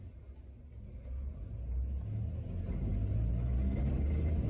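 Streetcar pulling away and accelerating: the low rumble of its motors and wheels on the rails builds steadily, growing louder through the whole stretch.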